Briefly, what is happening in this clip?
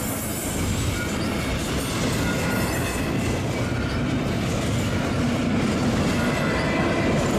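Freight train's double-stack intermodal well cars and autorack cars rolling steadily past: a continuous rumble of steel wheels on the rails, with short high wheel squeals coming and going.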